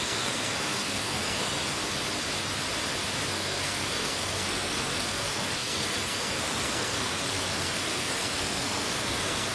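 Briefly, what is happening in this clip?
Milwaukee M18 FUEL 2980-20 cordless 6-inch angle grinder cutting into a rusty steel door frame: a loud, steady grinding hiss. The blade is a little worn out and no longer cutting much.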